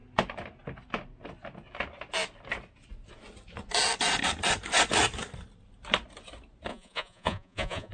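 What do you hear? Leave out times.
Handling noise from a plastic storage bin and foam packing pieces: scattered knocks and clicks.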